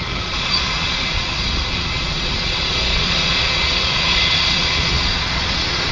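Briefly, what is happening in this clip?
A distant jet airliner on the runway.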